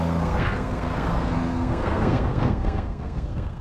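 Helicopter running close by in a cliff rescue, a steady low hum of rotor and engine under a rushing, wind-like noise, easing a little toward the end.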